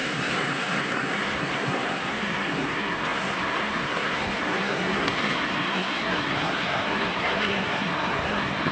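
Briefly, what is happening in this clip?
Miniature live-steam goods train running past on its track, the small wagons' wheels rolling and clacking on the rails.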